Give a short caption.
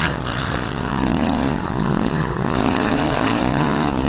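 Racing quad engine running hard, revving up and down through the gears and turns, close up from the rider's helmet.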